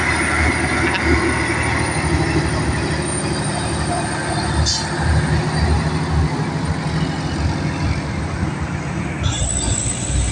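Heavily loaded truck's diesel engine running under load as the truck pulls slowly past, a steady low drone with a thin whine over it. About nine and a half seconds in it gives way to the sound of other road traffic.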